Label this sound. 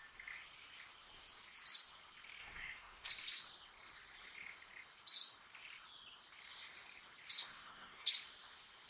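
bird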